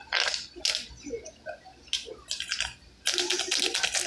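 Small clear plastic bag of craft sand being handled and crinkled: a few scattered clicks, then a dense run of crackling from a little past three seconds in.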